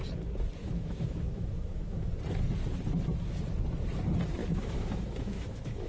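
Car rumbling along slowly over a rough, potholed dirt lane, heard inside the cabin, with a few short knocks from the wheels dropping into holes.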